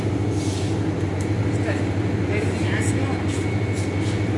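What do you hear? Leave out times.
A steady low hum.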